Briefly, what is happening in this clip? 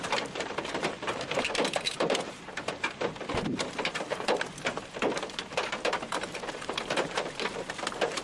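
Rain falling during a thunderstorm, heard as a dense run of sharp, irregular drop hits close by.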